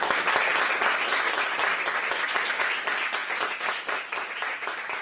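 Audience applauding, the clapping gradually fading toward the end.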